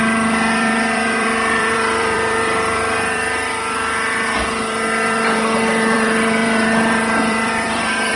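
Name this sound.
hydraulic baler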